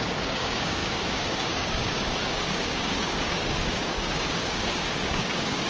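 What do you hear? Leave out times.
Rushing water of a stream cascading over rocks, a steady loud rush.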